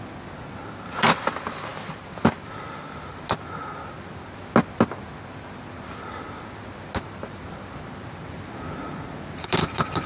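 Metal tips of multimeter test probes tapping together as the leads are shorted to check for a near-zero resistance reading: a few separate sharp clicks, then a quick run of about six taps near the end.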